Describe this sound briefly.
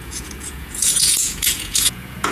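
Angle grinder with a thin cut-off disc cutting through aluminium plate.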